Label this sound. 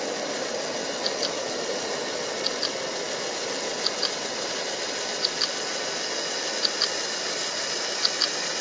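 camera shutter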